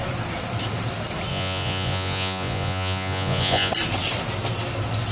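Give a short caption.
Rice-flour chekka frying in hot oil in a kadai.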